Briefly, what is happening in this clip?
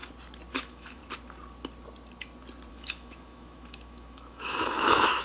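A person eating ramyun noodles.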